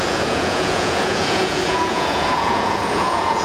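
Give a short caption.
Tohoku Shinkansen Hayabusa train pulling out of the station and accelerating past the platform: a steady rush of wheel and running noise.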